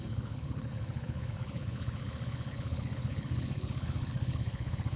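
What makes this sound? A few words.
scooter engine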